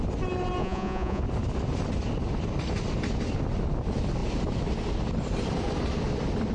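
Passenger train running, heard from on board: a steady, loud rumble of wheels on the track, with a short train horn blast about half a second in.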